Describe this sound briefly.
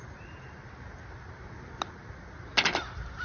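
A golf putter striking the ball.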